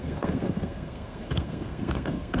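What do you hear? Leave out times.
Miniature schnauzer gnawing a white chew stick held in its front paws.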